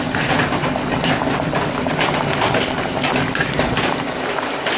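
Water boiling under a stainless-steel steamer pot while par-cooked sticky rice is spooned into the steamer basket, with an irregular patter of light taps and clicks throughout.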